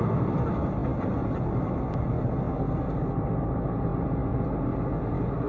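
Steady low rumble of engine and road noise from a vehicle driving, picked up by a dashcam, with no sharp impacts.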